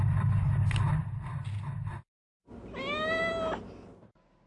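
A low rumbling noise with a couple of clicks cuts off abruptly about two seconds in. Then a Persian kitten gives one clear meow, about a second long, rising and then falling in pitch.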